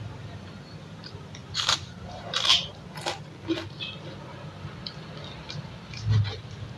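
Close-up mouth sounds of chewing food, with a cluster of crisp crunches about halfway through and a short dull bump near the end.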